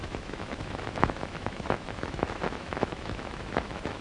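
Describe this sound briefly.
Steady hiss with a low hum and irregular scattered crackles and clicks: the surface noise of an old, worn film soundtrack.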